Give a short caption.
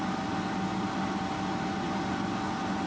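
Steady electrical hum and hiss from running laboratory test equipment, with one constant high whine held throughout.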